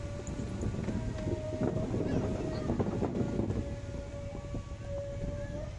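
Motorcycle ridden slowly: engine running under heavy wind rumble on the microphone, with scattered knocks. A thin steady whine drops out and comes back several times.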